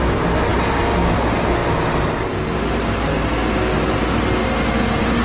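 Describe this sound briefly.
Heavy diesel engines of forestry skidders running steadily.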